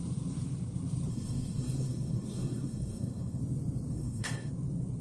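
Cake batter sizzling softly on the hot nonstick plate of a preheated Dash mini griddle as it is spread out with a fork, with a single sharp click about four seconds in.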